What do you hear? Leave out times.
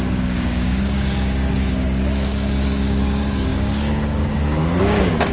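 Side-by-side UTV engine running under way, holding a steady note that rises and falls in pitch now and then as the throttle is worked.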